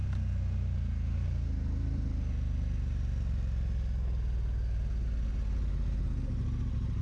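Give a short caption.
Adventure motorcycle engine ridden off-road on a loose gravel track, heard from the rider's position, revving up and easing off again and again as it accelerates and slows.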